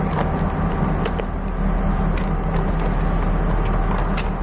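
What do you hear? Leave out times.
Steady low drone of an idling diesel engine on a standing passenger train, easing off slightly.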